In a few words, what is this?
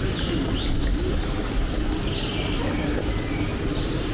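bird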